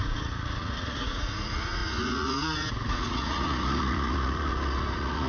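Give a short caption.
Vintage motocross bike engine recorded from on board, revving hard with rising pitch as it pulls through the gears, over heavy low rumble.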